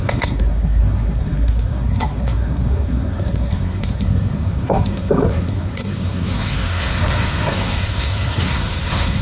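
Scattered light clicks and clinks of kitchen utensils against an aluminium kadhai, with two louder knocks about four and a half seconds in, over a steady low rumble. A faint hiss comes up about six and a half seconds in.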